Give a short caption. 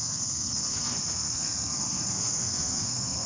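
Steady, loud chorus of insects shrilling high, swelling and easing slightly in long waves, over a low background rumble.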